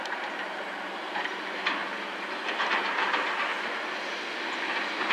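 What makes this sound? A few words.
vehicle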